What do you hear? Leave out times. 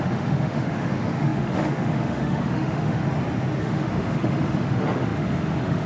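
Steady rushing hum of cabin air and aircraft systems inside a Boeing 787-9 standing at the gate, with a few faint clicks.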